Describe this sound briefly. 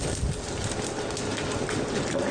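Spaghetti bubbling and sizzling in a stainless sauté pan with a little pasta cooking water over high heat, with scattered clicks of a wooden spoon stirring against the pan.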